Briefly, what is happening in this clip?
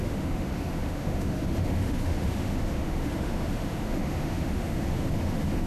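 Steady road and engine noise of a vehicle driving on a highway, heard from inside.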